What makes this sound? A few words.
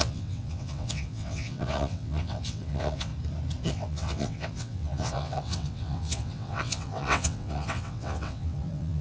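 shoe heel scraping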